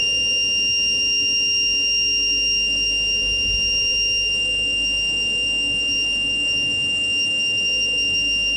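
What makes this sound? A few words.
buzzer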